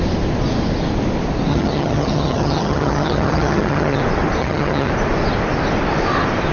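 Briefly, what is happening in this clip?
Steady rushing background noise with many faint, quick high chirps scattered through it.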